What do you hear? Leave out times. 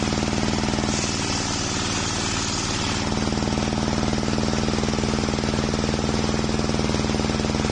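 Large homemade table circular saw running with a steady, loud hum, sawing a waru (sea hibiscus) log.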